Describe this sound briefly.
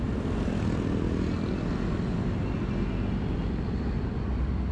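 Motorcycle riding in traffic: a steady engine hum over road and wind rush.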